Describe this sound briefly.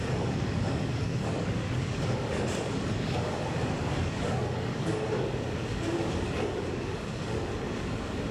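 Freight wagons loaded with steel coils rolling past at steady speed: a continuous rumble of wheels on rail with intermittent clicks as the wheels cross the rail joints.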